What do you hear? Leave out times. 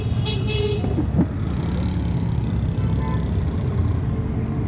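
Street traffic: a motor vehicle running steadily.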